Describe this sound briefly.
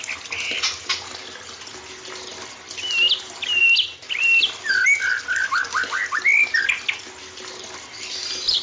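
Songbirds singing in short, varied whistled phrases, quick trills and chatters that come in clusters with pauses, over a steady sound of running water.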